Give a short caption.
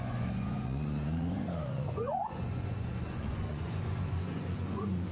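Off-road competition 4x4's engine revving hard and unevenly, rising and falling in pitch as the truck works its wheels through mud.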